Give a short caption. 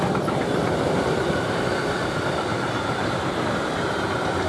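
Mixed freight train of car-carrier, covered and tank wagons rolling past at speed, with a steady rumble and clatter of wheels on rail.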